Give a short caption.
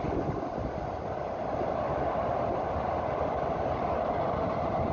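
KA Gajayana passenger train, hauled by a CC 206 diesel-electric locomotive, approaching off a railway bridge and passing close by: a steady rumble of engine and wheels on rail that grows louder as the locomotive nears.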